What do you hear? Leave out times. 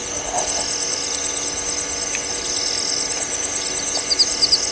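Night insect chorus of crickets: a continuous high, fast-pulsing trill.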